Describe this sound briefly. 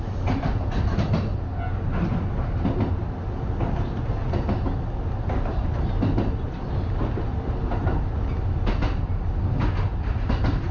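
Kintetsu 1010-series electric train running along the track, heard from inside the train: a steady low rumble of wheels and running gear with frequent clacks of the wheels passing over rail joints.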